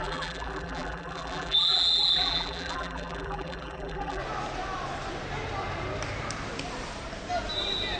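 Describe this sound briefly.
Referee's whistle.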